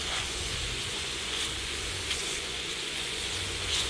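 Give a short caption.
Sliced pork belly sizzling steadily on a hot griddle plate as its fat renders out.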